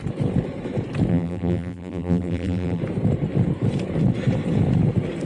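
E-mountain bike rolling over rough ground: a continuous irregular rumble of knocks and rattles from the bike and its camera mount.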